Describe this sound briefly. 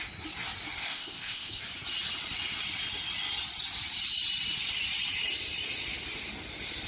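Container wagons of a freight train rolling past close by.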